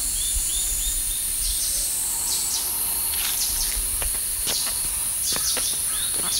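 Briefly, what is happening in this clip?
Forest birds calling.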